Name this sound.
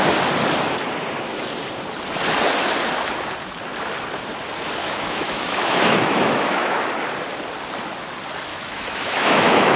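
sea waves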